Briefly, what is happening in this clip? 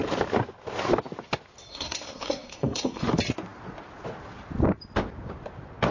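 Gear being loaded into a car's trunk: a run of knocks and thuds.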